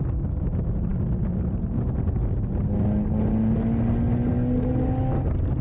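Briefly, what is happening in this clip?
Mitsubishi Lancer Evolution IX MR's turbocharged four-cylinder engine heard from inside the cabin under wind and road noise. The engine note holds steady.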